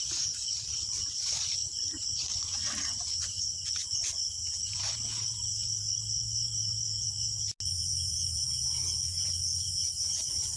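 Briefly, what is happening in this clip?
Steady high-pitched chirring of insects in the grass.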